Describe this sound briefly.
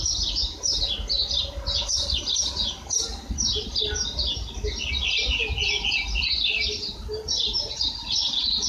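Small garden birds chirping, a dense run of short, high notes in quick succession, over a low rumble.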